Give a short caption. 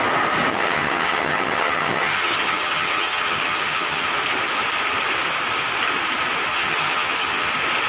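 Heavy rain falling steadily.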